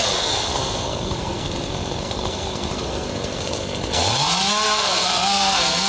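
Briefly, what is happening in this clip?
Chainsaw cutting palm fronds.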